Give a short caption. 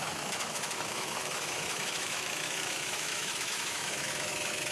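Many small motorcycle engines running together in a packed group of bikes, a loud, continuous racket.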